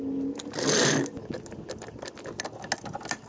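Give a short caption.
Light metal clinks and rattles of a steel axle stand and its pin and chain as they are set under the car beside a floor jack.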